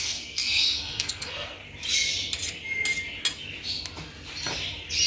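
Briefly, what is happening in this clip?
Steel knife and slotted spatula scraping and tapping against each other and a wooden cutting board while a fried shami kabab patty is chopped up and spread onto a bun: repeated short scrapes with sharp clicks and brief squeaky tones.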